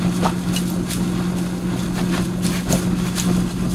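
Pizza-cutter wheel pressing through cold cinnamon-roll dough and tapping on the plate beneath, a few light scattered clicks over a steady low hum.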